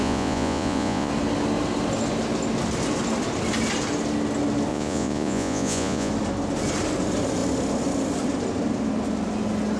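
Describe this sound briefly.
Lower-deck interior sound of a double-decker bus on the move: the drivetrain and rear axle give a steady whine that drifts up and down in pitch with road speed. Occasional rattles and knocks from the body are heard over it.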